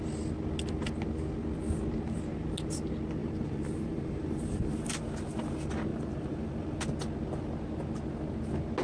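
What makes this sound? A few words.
objects handled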